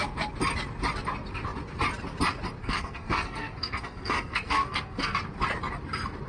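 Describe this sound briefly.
BOXN open freight wagons rolling past, their wheels clattering over the rail in a fast, irregular run of clicks and knocks over a steady rumble.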